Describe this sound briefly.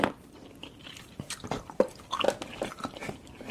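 Close-miked chewing and biting of candy: wet mouth noises and small crunches, broken by scattered clicks.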